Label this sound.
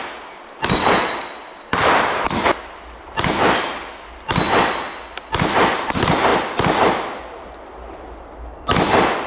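pistol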